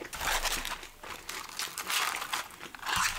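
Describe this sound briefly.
Close-up eating sounds: French fries being bitten, chewed and crunched in several short bursts.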